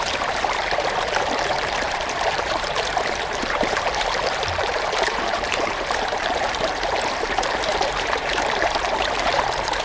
Berlin Buch, Lietzengraben / Graben 25 Schönerlinde - ditch, water inflow
Ditch Graben 25 Schönerlinde inflow into Lietzengraben. The Lietzengraben is a partly artificial watercourse located on the north-eastern outskirts of Berlin. Its headwaters are in the Schönower Heide, west of the district of Schönow in the state of Brandenburg, which belongs to the town of Bernau bei Berlin. After about 10 kilometres, it flows into the Panke on the right between Berlin-Buch and Berlin-Karow. The 45.3-square-kilometre catchment area (14.8 km² on Berlin territory) includes the former sewage fields between Schönerlinde and Hobrechtsfelde, the Bucher Forst forest designated as a landscape conservation area with the Bogenseekette and Lietzengrabenniederung NSG formed from two sub-areas, and the Karower Teiche NSG. The Lietzengraben is particularly important for the preservation of the wetland biotopes in the nature conservation areas.